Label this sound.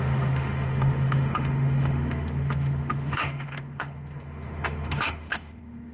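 distributor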